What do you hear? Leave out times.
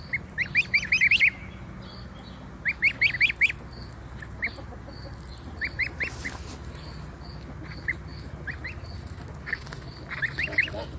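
Ten-day-old goslings peeping: short, high, rising peeps in quick runs, on and off throughout.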